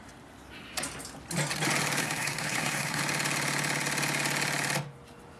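Atlas AT7667 cylinder-bed zigzag industrial sewing machine sewing a zigzag stitch through leather, running fast with an even, rapid stitch rhythm over a steady motor hum. It starts up about a second in, runs for about three seconds, and stops suddenly.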